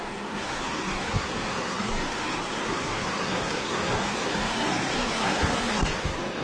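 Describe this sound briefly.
Steady rushing of running water, growing gradually louder.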